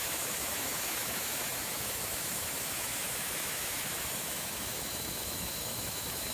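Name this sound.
spark gap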